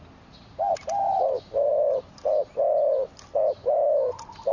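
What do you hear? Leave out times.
Spotted dove cooing.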